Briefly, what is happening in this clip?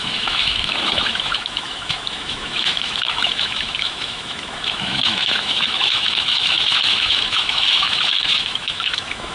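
A sockeye salmon thrashing in shallow creek water while held by hand, splashing and sloshing in irregular spells with sharp slaps.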